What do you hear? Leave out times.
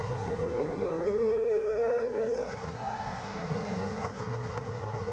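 Formula 1 car's V10 engine at high revs, climbing in pitch as it accelerates, with sudden drops at gear changes.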